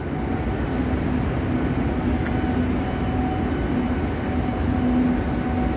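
Steady construction-site din: a low, even rumble with a faint machine hum over it and an occasional faint click.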